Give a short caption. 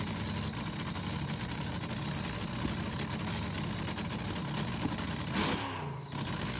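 A dragster's Ford 427 SOHC "Cammer" V8 running at idle through open exhaust headers.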